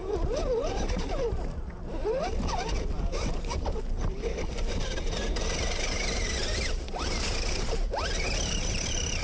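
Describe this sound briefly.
Electric motor and gear drive of a 1/10-scale RC crawler whining as it crawls over rough ground, the pitch rising and falling with the throttle.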